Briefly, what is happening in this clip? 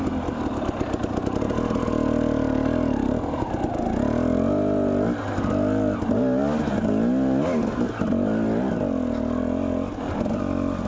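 Dirt bike engine running through continual throttle changes, its pitch rising and falling as it climbs and rolls along rocky singletrack.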